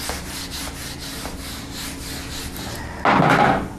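A duster wiping a whiteboard, rubbing in repeated strokes about three a second. A brief louder burst comes near the end.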